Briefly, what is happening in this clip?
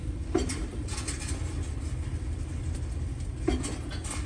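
Steel tie wire being twisted around rebar crossings.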